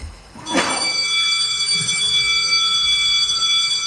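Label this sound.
bell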